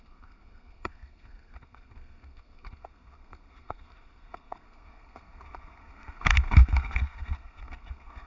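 Mountain bike riding along a paved path, with wind rumbling on the microphone and scattered small clicks and ticks. About two-thirds of the way through comes a burst of loud rattling knocks as the bike jolts off the paving onto a gravel track.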